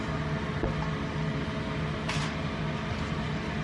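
Steady hum of a running kitchen appliance, with one sharp knock about a second in.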